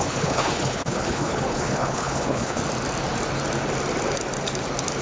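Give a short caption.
Steady background din with a constant low hum and indistinct voices mixed in; no single event stands out.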